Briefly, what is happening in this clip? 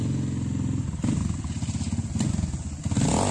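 Trail motorcycle engine running and revving.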